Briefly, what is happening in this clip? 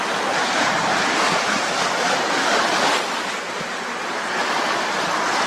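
Choppy water washing and splashing over a rocky shoreline in a strong wind.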